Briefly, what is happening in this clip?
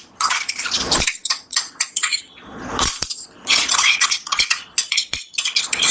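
A metal spoon scraping and clinking against cookware in quick, irregular strokes, with several sharp metallic clicks, as ground poppy seed paste is put onto a masala frying on an iron tawa.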